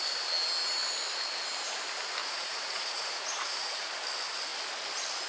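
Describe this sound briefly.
Shallow river babbling steadily over a pebble bed, with a steady high-pitched shrill note above it that shifts pitch slightly now and then.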